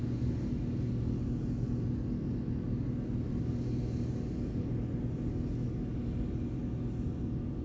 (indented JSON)
{
  "title": "Green Ln, Malton, UK - Combine harvesting ...",
  "date": "2017-08-21 12:00:00",
  "description": "Combine harvesting ... plus the movement of tractors and trailers ... open lavalier mics clipped to sandwich box ...",
  "latitude": "54.13",
  "longitude": "-0.55",
  "altitude": "81",
  "timezone": "Europe/London"
}